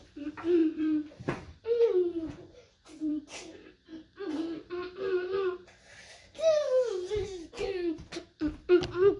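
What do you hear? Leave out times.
A young boy's high voice, vocalizing and talking in short phrases that rise and fall in pitch, with a few sharp clicks between them.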